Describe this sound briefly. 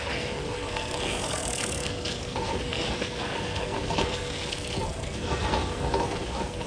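Water sloshing and trickling at a waterhole, with many small crackles and a steady faint hum underneath.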